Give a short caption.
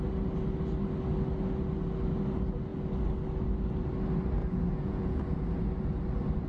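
Cabin noise inside a taxiing Airbus A319-131, its IAE V2500 engines at idle giving a steady rumble.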